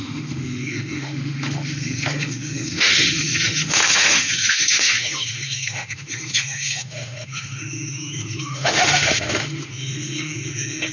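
Domestic pigeons cooing steadily in a loft. A few short rushes of noise break in: the loudest is about a third of the way in, another follows just after, and a third comes near the end.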